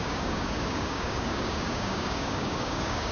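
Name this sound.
water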